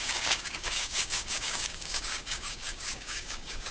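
Hands rubbing and squeezing wet, crumpled packing paper, working glycerin into it: a rapid, irregular papery rustling and rubbing.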